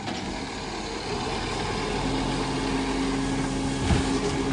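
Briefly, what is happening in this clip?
Iveco side-loader garbage truck's diesel engine approaching and pulling up at the kerb.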